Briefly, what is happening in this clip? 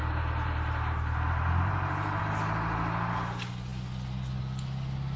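Small motor boat's engine running steadily with a low hum while the boat pushes through broken river ice.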